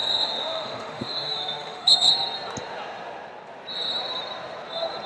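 Referees' whistles blowing on and off across a large hall, sharpest about two seconds in, over the general chatter of a crowd. Two dull thumps, about a second and a half apart, come in between.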